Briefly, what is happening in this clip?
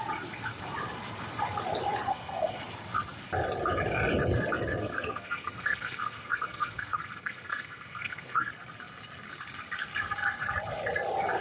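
Thinly sliced pork belly sizzling on a hot grill pan, a steady dense crackle.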